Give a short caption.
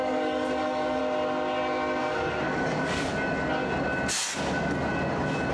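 BNSF diesel freight locomotives passing close under power, the engines running with a low rumble and a steady whine, while a locomotive air horn sounds in a series of long blasts.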